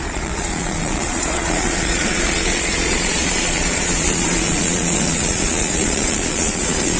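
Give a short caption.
Mahindra tractor engine running steadily under load, driving a Vardhman seven-fan 'missile' grain thresher, whose drum and fans run with a steady high-pitched hiss while it threshes.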